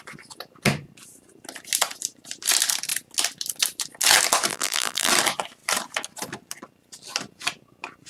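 Foil wrapper of a hockey card pack being torn open and crinkled by hand: a run of irregular crackling rips, loudest about halfway through.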